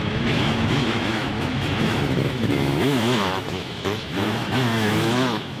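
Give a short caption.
Motorcycle engines of several sidecarcross outfits racing at once, overlapping and revving, their pitch repeatedly rising and falling.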